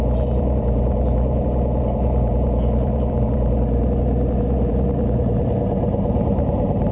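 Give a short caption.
Slingsby T-67 Firefly's piston engine and propeller running as the plane taxis, heard from inside the cockpit.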